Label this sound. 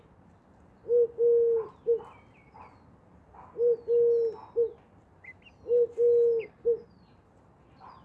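dove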